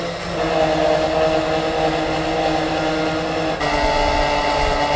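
A vehicle engine running steadily with a hum of several held tones. Its sound changes abruptly about four seconds in.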